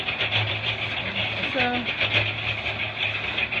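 A machine engine running steadily, a low hum that swells and fades under a constant hiss.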